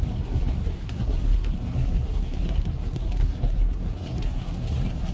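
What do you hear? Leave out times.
Steady road and engine rumble heard from inside a car driving on wet pavement, with the hiss of tyres on the wet road and rain striking the windshield.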